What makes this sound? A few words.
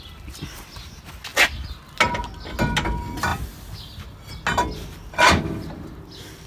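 spray can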